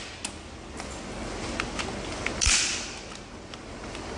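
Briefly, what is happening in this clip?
Old Jeep TJ steering-column clock spring's plastic housing being pried and broken apart with pliers.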